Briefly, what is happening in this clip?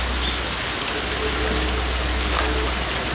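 Steady outdoor hiss with a few faint chirps.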